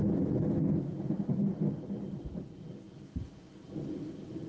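Thunder rumbling, loudest in the first two seconds and then dying away, with a short low thump a little after the middle, over steady heavy rain.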